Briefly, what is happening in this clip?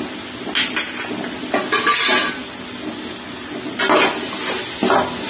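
Metal spoon stirring and scraping through a masala of onions, tomatoes, coriander and mint in an aluminium pot, with irregular clinks against the pot wall that leave it briefly ringing, over a light frying sizzle.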